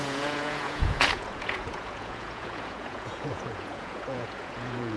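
RC airboat's electric motor and air propeller running with a wavering whine, cut off about a second in by a sudden loud crash as the boat flips. After that, the shallow stream's flowing water, with a few short falling tones near the end.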